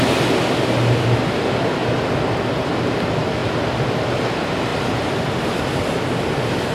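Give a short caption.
Downed high-voltage power line arcing and burning.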